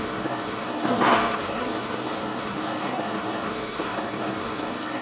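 Steady machine hum of a forging press with a few low tones, broken just over half a second in by one loud, sharp knock that rings out briefly.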